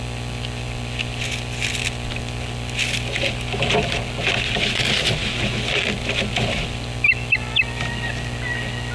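An osprey shifting about on its stick nest, with a few seconds of twigs and nest material rustling and crackling. About two-thirds of the way through come three quick, sharp, high chirps from the osprey, then faint thin whistles.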